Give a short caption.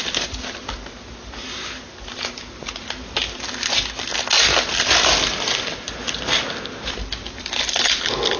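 Foil wrappers of trading-card packs being torn open and crinkled by hand.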